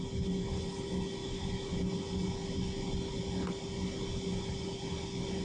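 Shinko steam turbine-generator set running steadily under load, carrying about 55 kW of resistive load at 1800 RPM: a steady machinery hum with a constant tone. A single short click comes about three and a half seconds in.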